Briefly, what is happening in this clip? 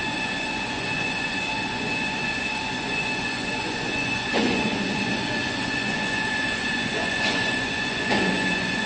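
Toilet paper converting machinery running steadily: a constant machine noise carrying several steady high whine tones. Over it.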